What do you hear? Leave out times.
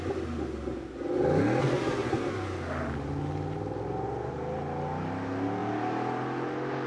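Ford F-150 5.0-litre V8 through a Corsa 3-inch Sport side-exit cat-back exhaust with twin polished tips.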